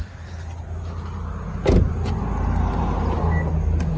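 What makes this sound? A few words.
car door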